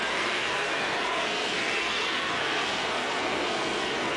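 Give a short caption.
Super Heavy Booster 3 venting gas during a cryogenic test: a loud, steady rushing hiss that surges a little.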